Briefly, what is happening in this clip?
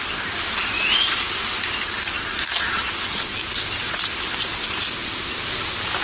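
Zanzibar red colobus monkey crunching a lump of charcoal.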